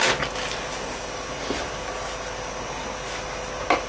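A single sharp metal clack as the sheet-metal guard of a diamond-disc grinder is handled and shifted, then quiet, with a short click just before the end as the cover is lifted away.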